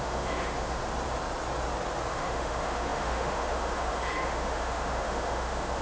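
Steady background hiss with a few faint, short high ringing tones, three times.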